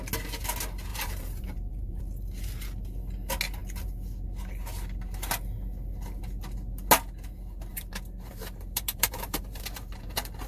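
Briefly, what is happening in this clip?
Eating and food-container handling: a fork clicking and scraping on a plastic takeout tray.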